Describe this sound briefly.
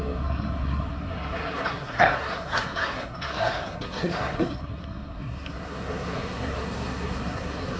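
A heavy diesel engine running steadily in the background, with people talking and scattered clicks and knocks.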